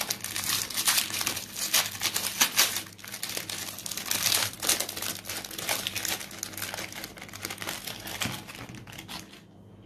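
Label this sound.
foil wrapper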